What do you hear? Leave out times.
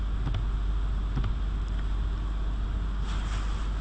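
Steady low electrical hum and hiss from a computer recording microphone.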